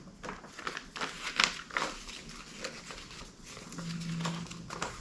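Paper rustling and crinkling: a folded instruction leaflet and light cardboard packaging being handled, with irregular crackles.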